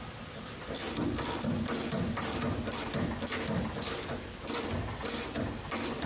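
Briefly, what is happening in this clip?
Socket ratchet wrench clicking in runs of quick back-and-forth strokes as a nut is run down on an engine-mount bolt.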